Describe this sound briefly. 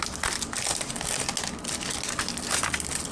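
Plastic shrink-wrap on a CD jewel case being cut with a craft knife and peeled off, crinkling and tearing, with irregular sharp clicks and taps from the plastic case being handled.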